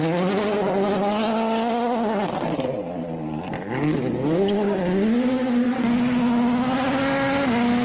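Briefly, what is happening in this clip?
World Rally Cars' turbocharged four-cylinder engines revving hard, one car after another, the pitch climbing through each gear and dropping back at the shifts and lifts.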